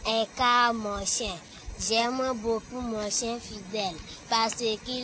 Avepozo, Togo, rec feb. 1984
6 year old Marie is reciting a french text learned in school